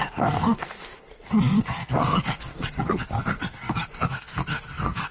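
A pug breathing hard and noisily right next to the microphone as she runs: a quick, irregular string of short, rough, pitched breaths and grunts.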